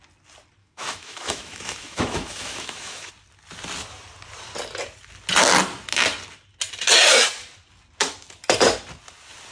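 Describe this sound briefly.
Plastic packaging being handled: repeated short bursts of crinkling and tearing, with quieter rustling between them.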